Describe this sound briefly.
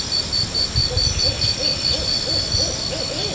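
A rapid series of short hoots at one pitch, in two runs.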